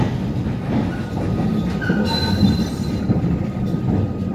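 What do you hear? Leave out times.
Tatra-Yug K1M8 tram running on its line, heard from inside the passenger car: a steady rumble of wheels on rail with frequent knocks over joints.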